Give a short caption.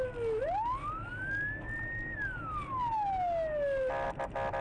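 Police siren wailing: each cycle rises quickly in pitch.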